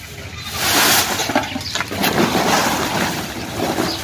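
Granular fertilizer being scooped off a plastic tarp with a metal basin and poured into a woven sack: irregular rustling, scraping and pouring, starting about a second in after a quiet moment.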